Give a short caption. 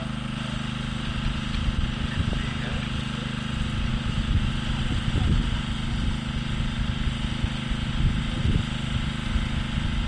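A steady low engine-like hum runs throughout.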